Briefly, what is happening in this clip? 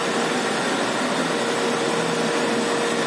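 Roll-to-roll film printing machine running steadily as the printed film web feeds over its rollers: an even, dense whir with a steady hum tone in it.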